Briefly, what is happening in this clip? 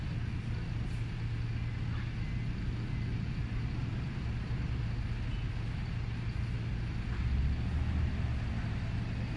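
Steady engine and road noise inside the cabin of a moving MAN A95 double-decker bus.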